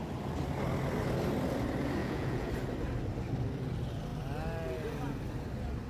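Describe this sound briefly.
Slow, congested road traffic: cars, trucks and scooters running past, with car horns sounding now and then.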